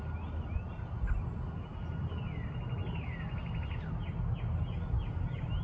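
Songbirds calling: many short chirps that sweep up and down, with a fast trill about two and a half seconds in, over a steady low rumble.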